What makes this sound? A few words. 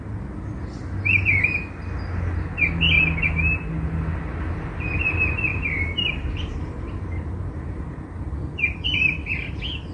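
bird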